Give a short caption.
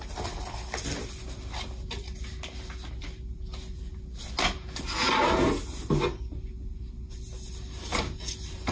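Flat-pack furniture panels of white laminated particleboard being handled and moved: scattered light knocks and rubbing.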